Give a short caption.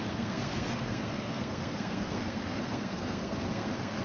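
Flash-flood torrent of muddy water surging and churning over a road crossing: a loud, steady rush of water that holds unchanged throughout.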